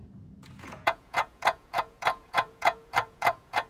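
A clock ticking fast and evenly, about three ticks a second, starting about a second in. It is a time-passing effect marking the cookies' baking time.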